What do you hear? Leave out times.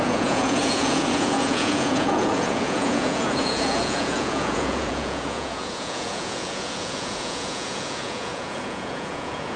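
Hong Kong double-decker electric tram running along its street rails, heard from the top deck: a steady running noise of the car and its wheels on the track, with wheel squeal on the rails.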